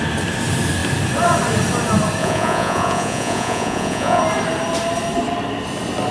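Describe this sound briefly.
JR West 225-5100 series electric multiple unit moving through the station, its traction motor whine rising in pitch as it gets under way, over a steady rumble of wheels on rail.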